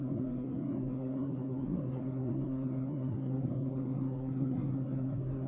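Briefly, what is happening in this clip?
Diesel railcar (JR West KiHa 120) engine and running gear as the train pulls away from a station.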